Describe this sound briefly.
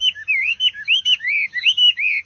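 Chinese hwamei (Garrulax canorus) singing a long, fast run of varied sliding whistled notes.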